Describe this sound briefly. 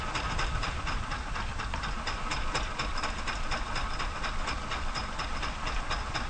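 Boat engine running steadily at slow trolling speed, a constant low rumble with an even mechanical beat, mixed with wind and water noise.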